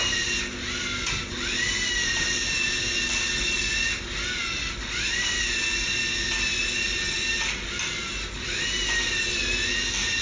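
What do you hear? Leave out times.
LEGO Mindstorms EV3 motors driving a floor-wiper robot.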